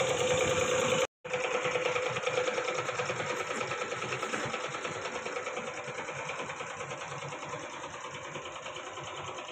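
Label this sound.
machine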